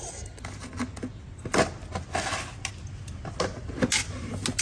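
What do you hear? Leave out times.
Hands scrubbing whole snakehead fish with coarse salt in a metal basin, to strip the slime from their skin.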